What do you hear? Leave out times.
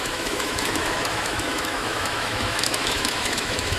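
G-scale model diesel locomotive running on garden railway track.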